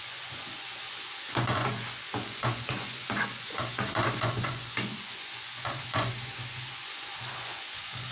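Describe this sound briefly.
Chopped onion and garlic sizzling in oil in a nonstick frying pan, with a steady hiss throughout.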